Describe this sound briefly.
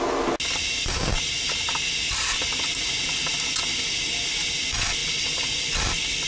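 MAG welding: a steady crackling hiss broken by several loud cracks as the arc is struck and stopped.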